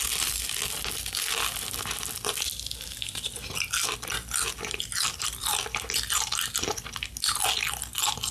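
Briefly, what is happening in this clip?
Close-up crunching as a fried, pizza-flavoured cheese ball is bitten into.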